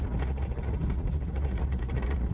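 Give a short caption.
PW-6U glider rolling fast across a grass runway on its wheels during an aerotow takeoff: a loud, steady low rumble with constant rattling and knocking of the airframe over the rough ground.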